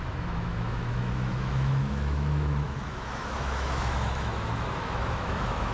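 Town street traffic: a motor vehicle's engine running close by, with road noise swelling about three to five seconds in as a vehicle passes.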